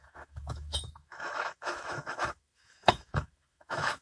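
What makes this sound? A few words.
small engine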